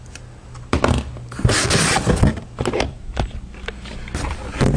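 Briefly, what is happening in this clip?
Cardboard shipping box being torn open by hand: repeated tearing and scraping of cardboard and packing tape, with knocks and thumps as the flaps and contents are handled.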